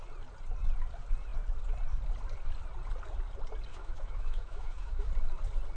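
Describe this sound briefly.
River water flowing: a steady rushing with a deep low rumble underneath.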